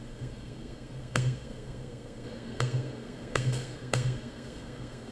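Computer mouse clicks, about four short sharp clicks a second or so apart, over a faint steady low hum.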